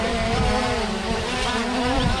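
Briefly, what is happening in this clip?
Quadcopter drone hovering close by, its rotors giving a steady high buzzing whine that wavers in pitch as it is flown in.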